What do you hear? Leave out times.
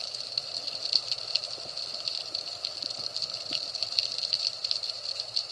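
Underwater ambience picked up through a camera housing: a steady hiss dotted with many small clicks and crackles.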